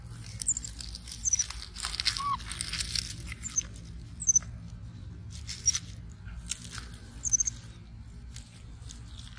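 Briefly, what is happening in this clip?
Soft rustling and brushing on a fleece blanket as a baby capuchin moves on it and a hand strokes it.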